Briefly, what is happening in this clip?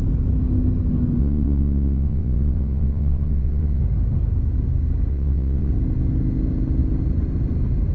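Motorcycle engine running steadily while riding, its pitch shifting slightly now and then, under a heavy low rumble of wind on the microphone.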